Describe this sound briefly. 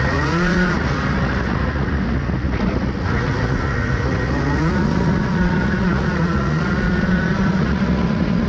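Rotax Max 125cc two-stroke kart engine, heard from on board, revving up and down over and over as the kart laps the circuit. Its pitch climbs on the straights and drops off into the corners.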